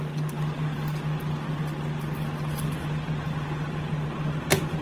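A steady low hum under a faint hiss, with a few light ticks and one sharp click about half a second before the end.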